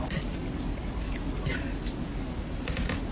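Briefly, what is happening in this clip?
Eating sounds: cutlery clinking and tapping against a dish in a string of scattered sharp clicks, with chewing in between.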